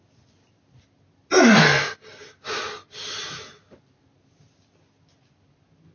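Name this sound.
man grunting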